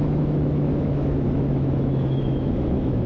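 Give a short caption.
Suzuki sport bike engine running under way in traffic; its pitch sags and climbs as the rider works the throttle and gears.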